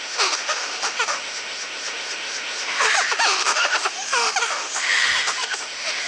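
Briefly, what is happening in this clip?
Rainforest animal chorus.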